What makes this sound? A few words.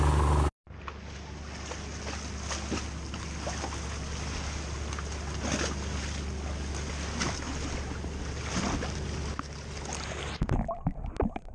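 scuba bubbles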